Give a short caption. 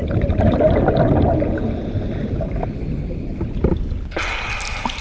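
Water trickling and dripping over a low rumble.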